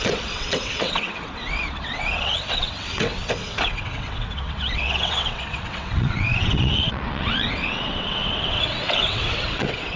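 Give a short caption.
Arrma Granite 4x4 Mega RC truck's brushed electric motor whining up and down in pitch as it is throttled on and off, with several sharp knocks as the truck lands or hits the concrete.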